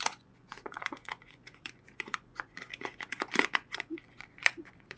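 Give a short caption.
Bronica ETRS medium format camera being handled: a long string of small mechanical clicks and knocks.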